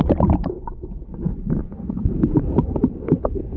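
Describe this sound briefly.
Muffled underwater sound of shallow sea water heard from a submerged camera, a steady low rumble, with scattered clicks and knocks as a hand digs into the sandy seabed.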